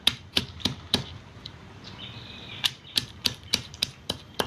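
Stone pestle striking a lemongrass stalk on a stone mortar to bruise it: sharp, even knocks about three a second, in two runs with a pause of about a second and a half between.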